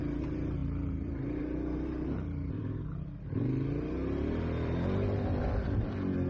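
Adventure motorcycle's twin-cylinder engine running under way on a dirt trail. The throttle eases off around three seconds in, then opens again and the engine note rises as the bike accelerates.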